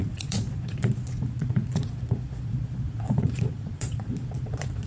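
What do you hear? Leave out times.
Aluminium foil crinkling and clicking irregularly and faintly as fingers press and wrap it around a plastic model horse's head.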